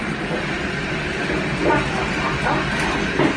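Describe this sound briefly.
Fukui Railway 200-series tram running along street track, heard from inside its rear cab: a steady low running hum.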